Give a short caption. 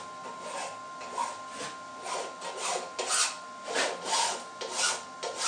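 Hand file deburring the edges of a metal block held in a mill vise.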